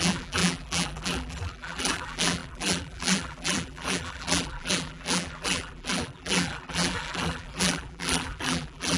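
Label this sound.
hacksaw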